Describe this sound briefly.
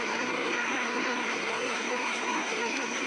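Snack-food extrusion machinery running: electric motors and the extruder's screw drive make a steady mechanical whir with several high steady whining tones over it.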